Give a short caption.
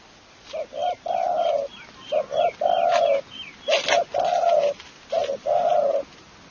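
A dove cooing.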